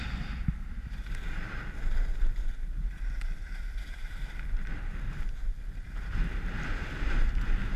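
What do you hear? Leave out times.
Skis, Salomon Rocker II, scraping and hissing over packed snow through a series of turns.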